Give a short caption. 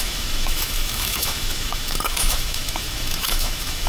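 Large knife whittling a peeled wooden stick: irregular crisp clicks and scrapes as the blade takes off shavings.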